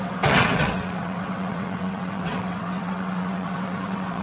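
Steady hum of a fan oven running with its door open, and about half a second in a short, loud clatter of a metal baking tin going onto the oven shelf.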